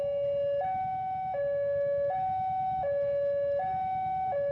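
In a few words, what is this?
crossing alarm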